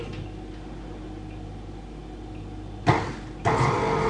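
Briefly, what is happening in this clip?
Tilt-head stand mixer with a flat beater and steel bowl: a few light clicks and knocks as it is handled.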